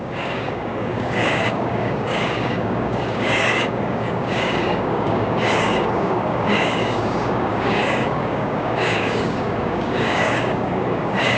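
Sharp exhalations, about one a second, from a person working through knee-grab sit-ups, over a steady rushing background noise.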